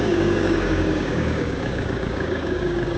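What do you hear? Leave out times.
FPT marine diesel engine idling just after starting.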